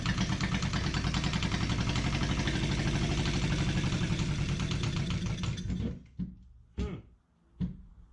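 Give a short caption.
Two-cylinder Perkins diesel engine running loudly with a rapid, even chug.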